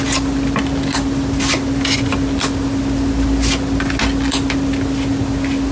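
Tarot cards being laid down by hand one after another: a series of short taps and slides of card on the table, over a steady low hum.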